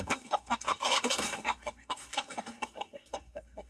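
Roosters clucking and squawking amid quick, irregular scrabbling and flapping against a wire cage as one rooster struggles to squeeze out under its edge; busiest in the first two seconds, then thinning out and quieter.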